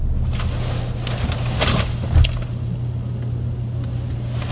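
Light rustling and a few soft knocks as a person shifts in a car's rear seat and reaches behind it, over a steady low hum in the cabin.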